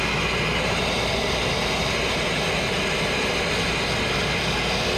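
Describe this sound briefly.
Grit-blasting nozzle running continuously: a loud, steady rush of compressed air and abrasive grit hitting the crane's steel, stripping rust and paint.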